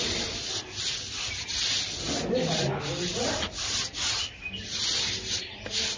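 Rangoli powder being rubbed out between the fingers onto the floor: a run of short, soft rubbing hisses, one or two a second.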